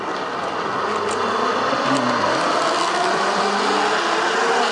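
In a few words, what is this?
zipline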